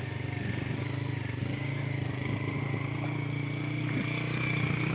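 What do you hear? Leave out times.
Motorcycle engine running steadily while riding along a rough dirt road.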